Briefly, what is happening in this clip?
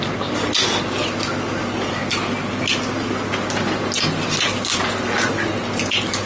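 Cooked mud crab shells being cracked and picked apart by hand, with wet sucking and chewing of the crab meat. About a dozen sharp cracks and clicks come scattered through.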